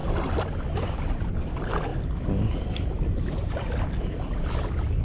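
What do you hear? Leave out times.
Wind rumbling steadily on the microphone over shallow seawater lapping.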